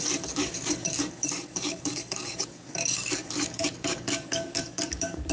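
A spoon stirring barbecue sauce with ketchup and sugar in a bowl, clinking against the bowl in quick, irregular taps.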